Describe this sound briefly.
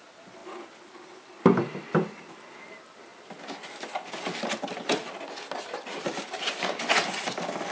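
Handling noise of drilled and slotted brake rotors and their cardboard boxes on a table: cardboard and paper packaging scraping, sliding and rustling.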